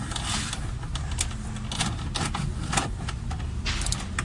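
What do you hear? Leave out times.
Scattered clicks, knocks and scraping rattles as a car stereo head unit's metal casing is pulled and slid out of its slot in the plastic dashboard.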